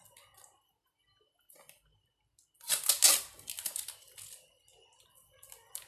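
Brass ankle bells on red cloth pads jingling and rattling as they are handled and set down in a box, with a loud burst of jingling about three seconds in and a few lighter clinks near the end.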